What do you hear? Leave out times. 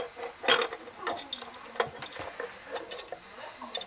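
Irregular clicks and knocks as the housing of an Autometer 5-inch tachometer is handled and fitted together by hand around its circuit board.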